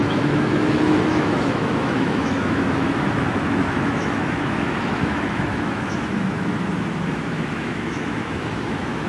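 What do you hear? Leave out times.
Road traffic: a steady wash of vehicle noise.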